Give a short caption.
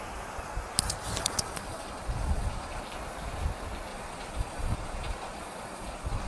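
Fine-tip ink pen drawing short strokes on a paper Zentangle tile, a faint scratching over a steady hiss, with soft irregular knocks of the hand on the tile and table.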